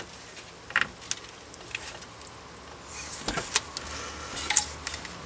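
A plastic zip tie being handled around a rubber steering rack boot: rustling with a few sharp plastic clicks, the loudest about three quarters of the way through.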